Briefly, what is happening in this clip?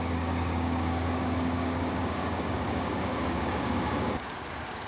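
Engine of a double-press hay baler running steadily, its note changing a few times as the load shifts.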